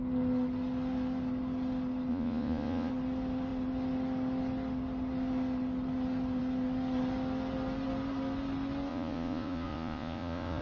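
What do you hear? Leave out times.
Turbocharged BMW 3 Series race car engine running hard at high revs.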